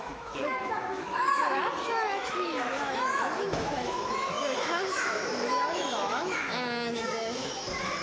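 Many children's and adults' voices talking and calling at once, a continuous babble of visitors echoing in a large indoor animal house.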